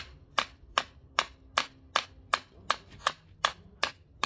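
Hammer head of a multitool striking a staple into a piece of wood: about a dozen sharp, evenly spaced blows, roughly two and a half a second, driving the staple fully home.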